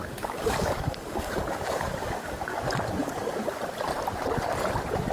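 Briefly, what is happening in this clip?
Choppy river water splashing and slapping against a small inflatable boat as it moves through the current, a dense crackle of small irregular splashes, with wind buffeting the microphone.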